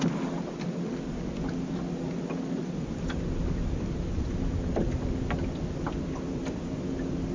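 Small wooden sailing rowboat running downwind: water lapping and gurgling along the hull over a steady low rumble, with scattered light clicks and taps, the sharpest about five seconds in.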